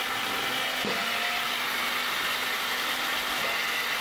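A competition robot's flywheel shooter motors run with a steady whine and hiss, with one sharp knock about a second in as a ball is fired.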